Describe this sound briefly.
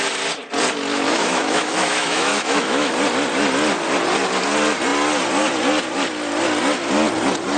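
Petrol string trimmer running at high revs, its pitch wavering up and down as the line cuts through long, thick grass.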